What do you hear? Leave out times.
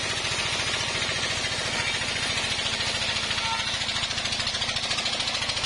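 Sawmill band saw running and sawing a log: a loud, steady mechanical drone with a fast rattle.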